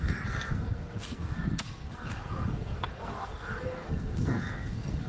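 Large knife chopping into a skipjack tuna on a wooden block, a few sharp knocks, the loudest about one and a half seconds in, over steady background voices.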